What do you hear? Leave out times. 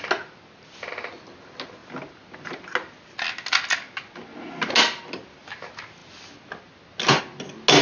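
JVC CD-1770 cassette deck's transport.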